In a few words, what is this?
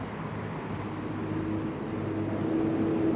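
traffic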